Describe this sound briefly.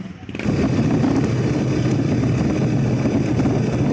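Motorcycle engine running with rough wind and road noise.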